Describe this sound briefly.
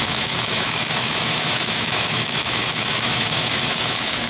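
Gas-shielded wire-feed (MIG) welding on steel plate, a steady crackling sizzle, cut together with a stretch of a pneumatic needle scaler rattling against the weld to knock off slag and spatter.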